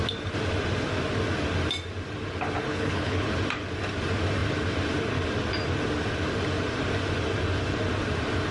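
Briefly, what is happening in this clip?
A steady kitchen hum under a simmering pan.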